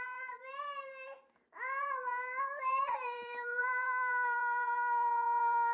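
A young child singing in a high voice: two short phrases with a brief pause, then a rising phrase into a long steady held note from about halfway in.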